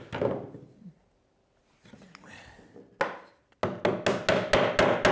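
Wooden mallet tapping a timber half lap joint together: two knocks at the start, then after a pause a single knock and a quick run of about eight taps, four or five a second.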